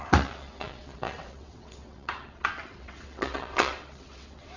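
Racing harness belt hardware being handled as the straps are fitted to a bucket seat: a string of about seven sharp clicks and knocks, the loudest about a third of a second in.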